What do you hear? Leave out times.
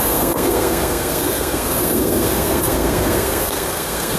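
Hands working soil and handling small plastic plant pots while transplanting seedlings.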